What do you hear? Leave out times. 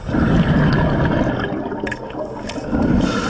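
A scuba diver breathing out through the regulator underwater: two long gurgling rushes of exhaled bubbles, with sharp clicks scattered between them.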